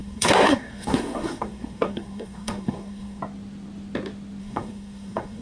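Scattered light clicks and taps at irregular spacing, with a short rustle about half a second in, over a faint steady electrical hum.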